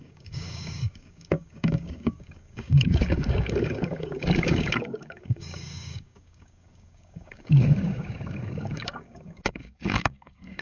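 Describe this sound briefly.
A scuba diver breathing underwater through a regulator.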